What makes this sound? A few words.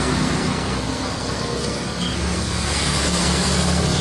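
traffic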